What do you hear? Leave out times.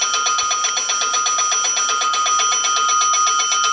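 A passing electric train's rumble and clicks fading away.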